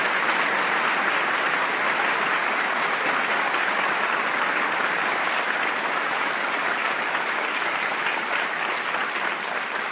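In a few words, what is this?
audience applause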